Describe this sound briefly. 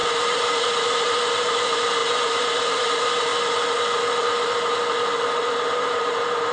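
Class 70 diesel locomotive sound from a DCC sound decoder, played through the small speaker of a stationary OO-gauge model.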